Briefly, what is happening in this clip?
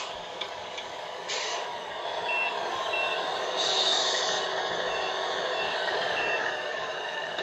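1/12-scale RC Oshkosh M1070 8x8 truck crawling over an obstacle: a steady whine from its electric drive that rises and falls in pitch as it moves, with several short hisses.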